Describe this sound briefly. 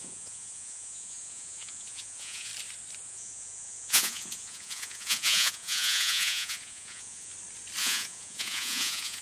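A steady, high-pitched chorus of insects runs underneath. Over it come intermittent handling noises from food preparation.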